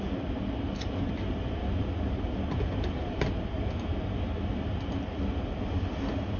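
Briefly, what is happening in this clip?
A few light, sharp clicks over a steady low background rumble.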